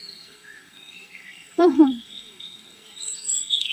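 Birds chirping faintly in the background, with one short voiced sound, a brief falling call, about two seconds in.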